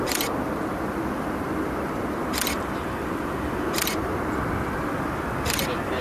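Five camera shutter clicks at uneven intervals over the steady rumble of an Airbus A321's jet engines at idle as it taxis.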